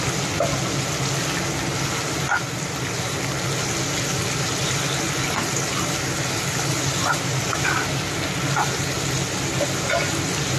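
Brinjal and capsicum pieces sizzling steadily in oil in a non-stick pan as they are stirred, with a few light clicks of the spatula against the pan. The pieces are being mixed with just-added turmeric and salt.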